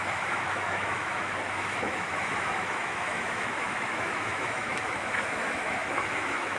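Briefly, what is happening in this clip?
Fire trucks and water tankers running their engines and pumps: a steady, unbroken din.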